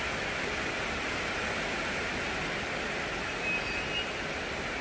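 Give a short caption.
Steady, even rushing hiss throughout.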